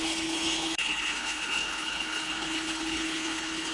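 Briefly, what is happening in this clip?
Electric meat grinder's motor running with a steady whine, its pitch shifting and dipping as food is forced through the auger and cutting plate.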